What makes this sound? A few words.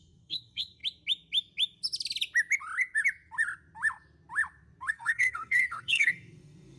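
songbird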